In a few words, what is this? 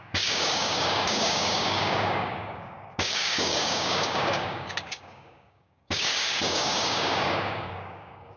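gunshot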